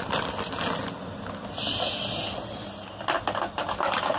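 Clear plastic bag crinkling and rustling as toy kitchen pieces are handled, with light clicks of small plastic parts and a sharp plastic tap about four seconds in.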